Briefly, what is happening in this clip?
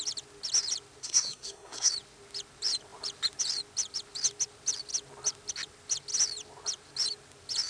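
Common kingfisher chirping in the nest burrow.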